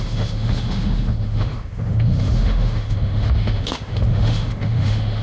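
Suzuki 4x4's engine running steadily at low revs as it crawls over rocks, with a sharp knock about three and a half seconds in.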